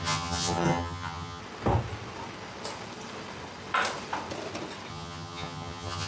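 Kitchen clatter while cooking: a few separate knocks and clinks of dishes and utensils on the counter, roughly a second apart, the second one a dull thud. Fainter taps fall between them over a low room hum.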